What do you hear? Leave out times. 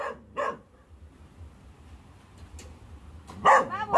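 A dog barking in short bouts.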